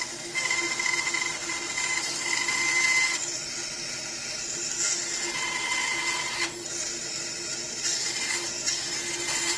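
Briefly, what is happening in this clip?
Bandsaw running and cutting small blocks of wood into plugs.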